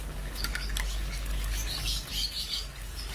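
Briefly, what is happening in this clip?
Chopped shallots, garlic, ginger and chilies with tomato and chili sauce sizzling in hot oil in a wok, crackling with scattered small pops, over a steady low hum.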